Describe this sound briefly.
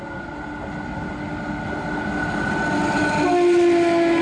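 Passing train.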